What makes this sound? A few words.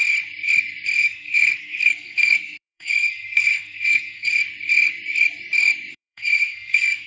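cricket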